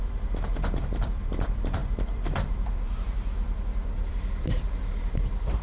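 Computer keyboard keys tapped in quick succession as a password is typed, then two sharper clicks past the middle, typical of a mouse button. A steady low hum runs underneath.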